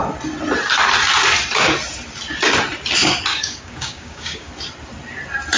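Wire whisk stirring flour into a wet dough mixture in a plastic bowl, in uneven scraping strokes about once or twice a second.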